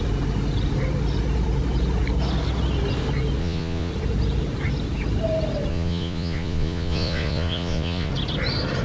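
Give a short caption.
Birds calling and chirping in short, scattered bursts over a steady low hum.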